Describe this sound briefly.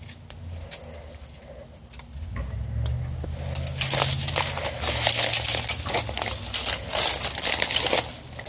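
Dry twigs, dead branches and leaves crackling and rustling while pushing through dense brush on foot, with a few sharp twig snaps.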